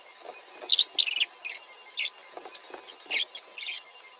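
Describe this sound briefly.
Intermittent light rustling, clicks and small squeaks.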